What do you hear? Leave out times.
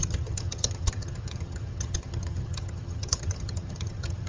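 Typing on a computer keyboard: quick runs of keystrokes with short pauses between words and phrases, over a steady low hum.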